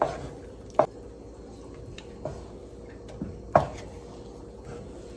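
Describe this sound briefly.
A wooden spoon stirring a thick, sticky ube kalamay paste in a pot, with about five sharp knocks of the spoon against the pot. The paste has thickened and is nearly cooked.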